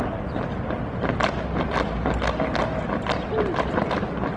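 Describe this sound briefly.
Drill team cadets' boots stamping on asphalt and their drill rifles being slapped and handled: a string of sharp knocks at uneven intervals, with voices murmuring in the background.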